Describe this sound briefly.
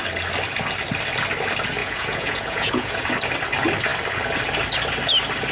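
Caged kemade (a flowerpecker) calling busily: a rapid, irregular scatter of short, sharp, high chirps and ticks.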